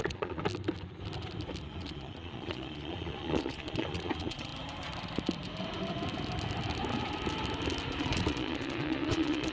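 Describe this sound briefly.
Super Turbo 800 Elite electric scooter riding along asphalt: its electric motor whines, the pitch slowly rising and falling with speed, over steady tyre and road rumble. Frequent short knocks and rattles come through from the scooter's frame and the hand-held phone.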